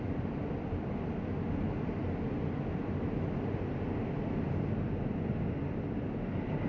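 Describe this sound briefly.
R160A subway car running at speed through a tunnel, heard from inside the car as a steady, loud running noise from wheels on rail.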